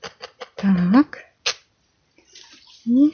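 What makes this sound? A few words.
felting needle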